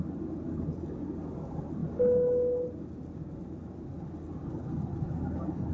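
Steady cabin noise of a Boeing 737 airliner in flight, heard inside the cabin: a low rumble of engines and airflow. About two seconds in, a steady beep-like tone sounds for under a second, and a short click comes near the end.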